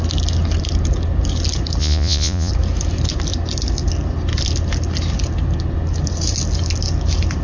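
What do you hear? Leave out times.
Handling noise from white cotton-gloved fingers turning a wristwatch on its metal link bracelet: faint, irregular crackling rustles and a few small clicks, over a steady low hum.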